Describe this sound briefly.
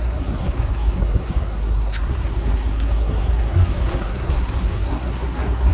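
A bus heard from inside its cabin as it drives: a steady low rumble of engine and road noise with a faint engine drone.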